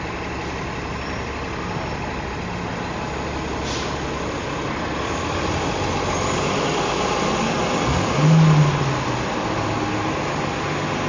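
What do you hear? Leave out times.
Battery-electric city bus running while standing, a steady electric hum and whine with tones that shift slowly.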